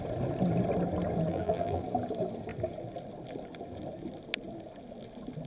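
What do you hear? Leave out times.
Underwater sound of a diver breathing.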